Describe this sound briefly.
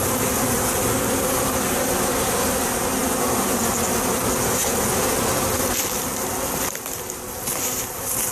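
A colony of honeybees humming steadily in an open hive.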